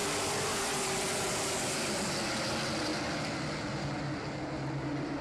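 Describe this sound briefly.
A pack of super trucks racing on a short oval, their engines running hard at full racing speed. The sound is loud and bright as the field passes close, dulls as it goes round the far side.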